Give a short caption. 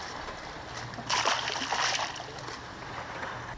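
A small largemouth bass released back into the lake.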